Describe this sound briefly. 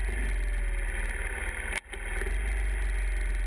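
Honda 50cc single-cylinder four-stroke dirt bike engine idling steadily, very loud and close to the microphone.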